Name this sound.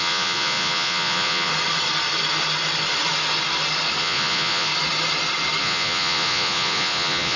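steam locomotive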